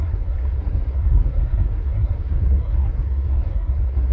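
Steady low rumble played through a pair of studio monitor speakers as the sound of a video installation, with a few faint steady tones above it.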